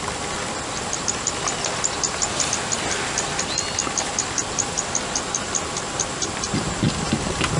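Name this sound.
zebra hooves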